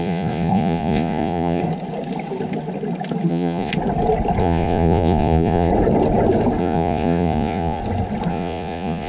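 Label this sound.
underwater noise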